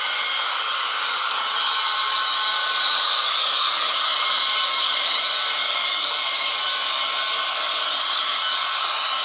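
Three HO-scale model diesel locomotives running with a train: a loud, steady whirring hum with several held whining tones in it.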